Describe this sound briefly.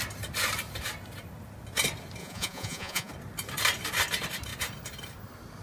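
Irregular metal clicks and scraping from a 1984 Kero-Sun Omni 85 kerosene heater as its burner mechanism is worked back and forth by hand just after the wick has been lit.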